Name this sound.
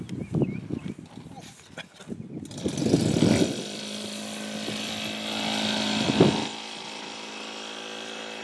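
model aircraft engine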